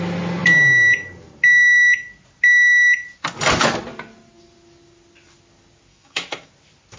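Microwave oven running with a low hum that winds down, then three high beeps as the timer runs out. The door is unlatched with a loud clunk, and a couple of short clicks follow near the end.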